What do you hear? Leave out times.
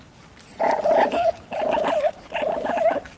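Miniature pinscher puppies growling over raw meat.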